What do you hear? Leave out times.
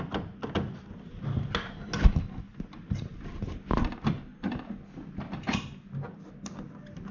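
Hands plugging a power cord into the back of a laser printer and handling its plastic casing: a run of scattered sharp clicks and knocks with cable rubbing between them.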